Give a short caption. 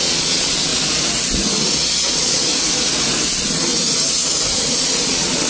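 Carpet extraction wand working over carpet: a loud, steady hiss of spray and vacuum recovery airflow.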